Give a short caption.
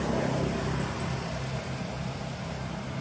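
A motor vehicle going by.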